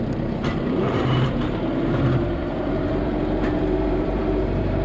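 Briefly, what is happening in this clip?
Kubota M6060 tractor's four-cylinder diesel engine working a front snow blade.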